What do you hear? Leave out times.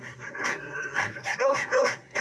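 A dog barking and yelping repeatedly, with a few longer whining cries.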